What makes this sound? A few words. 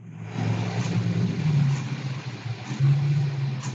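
background noise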